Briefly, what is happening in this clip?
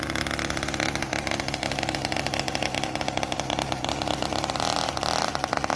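The small 49cc gas engine of a converted Razor MX350 minibike running under way, its pitch rising and falling several times as the throttle is opened and eased off.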